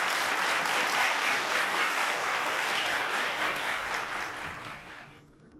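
Studio audience applauding, full at first, then thinning and dying away over the last second or two.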